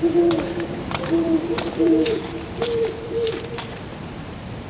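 An owl hooting, a run of short low hoots at two slightly different pitches lasting about four seconds. A faint steady high-pitched whine runs underneath.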